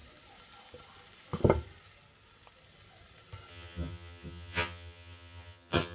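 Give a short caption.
Diced apples sizzling in a nonstick frying pan while a silicone spatula stirs them.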